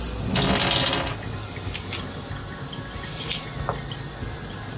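Kitchen tap running over hands in a stainless steel sink, cut off about a second in. Afterwards a few faint clicks of a knife slicing onion over an earthenware bowl.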